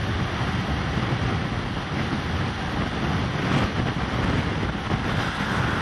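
Wind buffeting the microphone: a steady rushing noise with a fluttering low rumble, one sharp knock about three and a half seconds in, and the rush growing louder and hissier near the end.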